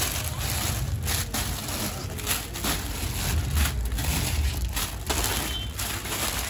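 Clear plastic packaging around folded chiffon suit sets crinkling and crackling as the packets are handled and lifted away, over a low steady rumble.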